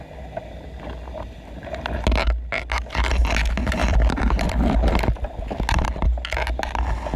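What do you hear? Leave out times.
Underwater sound from a camera inside a submerged crab pot with crabs in it: a steady low rumble with a faint constant hum.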